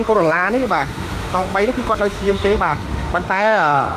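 A person talking in quick, rising and falling phrases, over a faint low rumble of street or engine noise.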